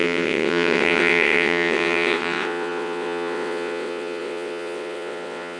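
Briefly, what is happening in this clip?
2016 Kawasaki Vulcan S 650's parallel-twin engine through a Danmoto Highwayman aftermarket exhaust: idling.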